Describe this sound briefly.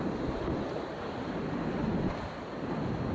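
Whitewater rapid rushing and churning around a kayak as it paddles down through breaking waves. Water crashes over the bow and splashes the microphone, which picks up buffeting.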